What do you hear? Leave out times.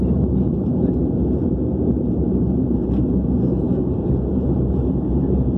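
Steady low rumble of an airliner heard from inside the cabin as it rolls along the runway after landing: engine and rolling noise, with a few steady low engine tones running through it.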